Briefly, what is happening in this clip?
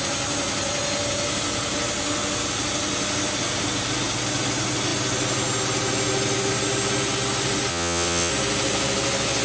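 Two front-loading washing machines, a Siemens Siwamat IQ 716 and a Bosch Aquasensor WFP3231, running together with their drums turning: a steady mechanical hum.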